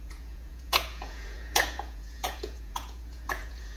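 Plastic squeeze bottle squirting dye stock onto water-soaked yarn: a few short, faint squirts and splats, roughly one a second, with the gross pee-like sound of liquid hitting wet fibre.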